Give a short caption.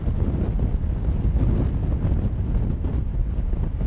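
Steady wind rush buffeting the microphone of a motorcycle cruising at highway speed, with the bike's engine and road noise under it.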